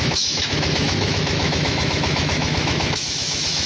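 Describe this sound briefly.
Diesel engine running steadily under load, driving a clay brick extruder and its cutter and conveyor, with a fast, even firing rhythm and machine clatter.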